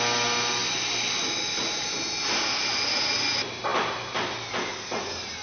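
Woodworking machinery on a wooden cable drum production line. For about four seconds there is a steady hiss with a high whine over it. Then it drops away and irregular knocks and clatters of wood follow.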